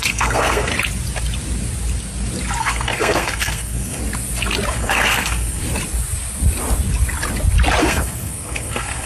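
Water sloshing and lapping in a small tank pool as a jaguar moves through it, with irregular soft swishes and splashes over a low steady hum.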